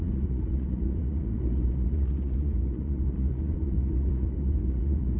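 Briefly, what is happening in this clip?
Boeing 737's CFM56 turbofan engines running steadily as the airliner taxis, heard from inside the cabin as an even low rumble with a steady hum over it.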